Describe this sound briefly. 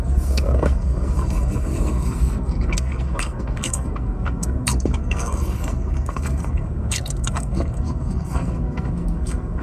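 Close-up chewing and biting of orange chicken, with many short wet mouth clicks and now and then chopsticks scraping the foam takeout tray, over a low steady hum.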